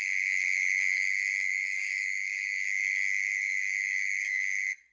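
Mole cricket singing: one steady, high-pitched trill held for about five seconds, then cut off abruptly.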